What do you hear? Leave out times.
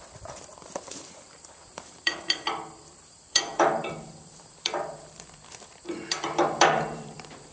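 Long wrench turning the nut of a 5/8-inch A325 bolt held in a Skidmore bolt tension calibrator.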